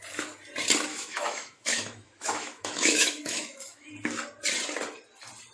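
Metal spatula scraping and stirring quail pieces in masala around a metal pan, in repeated strokes about one or two a second.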